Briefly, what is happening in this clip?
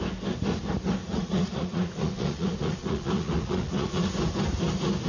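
Steam locomotive working towards the camera, its exhaust beats coming in a quick, even rhythm over a hissing rumble and growing louder as it nears.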